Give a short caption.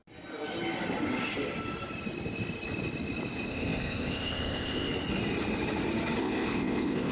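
New York City Subway R160 train running on elevated tracks.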